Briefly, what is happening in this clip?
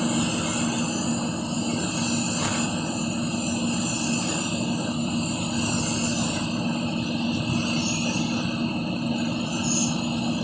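Paint spray gun hissing steadily as it sprays, over a constant mechanical hum.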